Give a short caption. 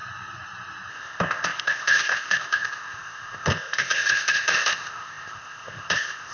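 Wire whisk clicking and scraping against a mixing bowl as eggs and sugar are beaten. It comes in short scattered bouts.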